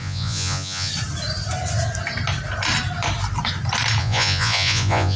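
Light clicks and taps of a bare plastic bicycle saddle's rails being handled and fitted into the seatpost clamp. There are several short clicks, mostly in the second half, over a faint low hum.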